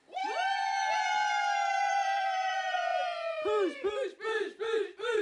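A few people cheering with one long drawn-out call as the birthday candles go out. Nearly three and a half seconds in it turns into a rhythmic chant of short repeated shouts, about two a second.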